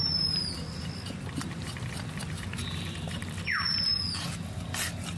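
Knife scraping and cutting wet goat tripe, with scattered short scrapes and clicks. Two high thin squeaks, slightly falling in pitch and about a second long, sound at the start and again about three and a half seconds in.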